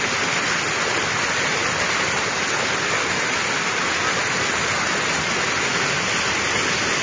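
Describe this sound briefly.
Fast floodwater rushing and churning through a shallow stream, a steady unbroken water noise.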